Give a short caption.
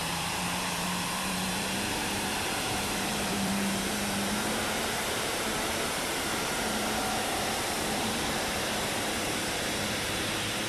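Modified 3.5-tonne free-class pulling tractor at full throttle, dragging the weight sled down the pulling track.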